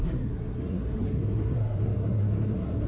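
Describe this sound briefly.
Diesel log truck running down the road, heard from inside the cab: a steady low engine drone with road rumble.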